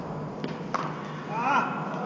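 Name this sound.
cricket ball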